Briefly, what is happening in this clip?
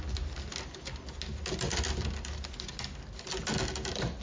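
Peeled willow rods creaking and clicking as they are woven in and out between the stakes of a wicker basket wall, with irregular sharp clicks and rustles.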